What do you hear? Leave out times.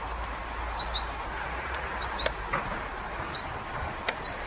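Small birds chirping.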